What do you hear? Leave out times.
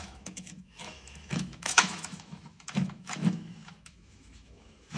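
Farrier's hand tool scraping and prying packed dirt and straw out of the sole of a horse's hoof, in a long irregular run of short scrapes and clicks.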